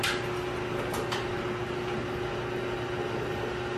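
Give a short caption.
Steady indoor hum, like a household appliance or air conditioning running, holding one constant tone.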